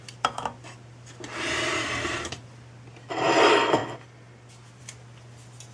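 A few light clicks of a metal spoon against the ceramic slow-cooker crock, then a ceramic plate slid across the countertop in two scraping pushes, the second louder.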